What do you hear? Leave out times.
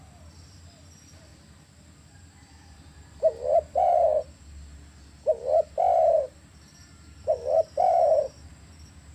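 Spotted dove (tekukur) cooing.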